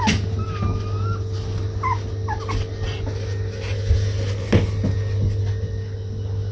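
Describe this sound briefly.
A litter of 3.5-week-old Border Collie puppies whimpering and squeaking in short, wavering high-pitched cries that come in three spells. A steady low hum runs underneath, with scattered light taps and scratches.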